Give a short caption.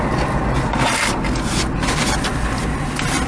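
Paper napkins and food wrappers rustling and crinkling as they are handled, with scattered short crackles.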